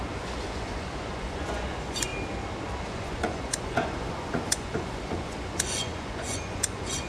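Kitchen scissors snipping through a raw mantis shrimp's shell: a string of sharp clicks, some close together, over steady background noise.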